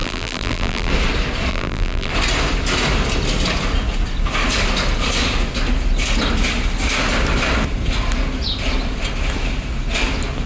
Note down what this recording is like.
beladen eines pickups mit eisen von einer baustelle, nachmittags, fieldrecordings international: social ambiences, topographic fieldrecordings